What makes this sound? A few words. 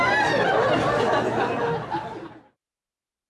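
laughter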